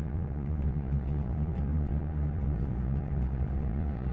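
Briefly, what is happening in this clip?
A car's road and engine noise heard from inside the cabin while driving: a steady low rumble.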